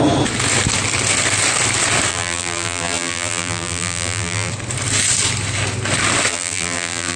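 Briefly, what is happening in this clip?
Dry vermicelli poured from its plastic packet onto a ceramic plate and crushed between the fingers into short strands, with the packet rustling.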